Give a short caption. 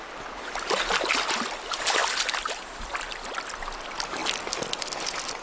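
A fish splashing and thrashing in shallow river water over pebbles, in repeated irregular splashes, against the steady rush of the shallow stream.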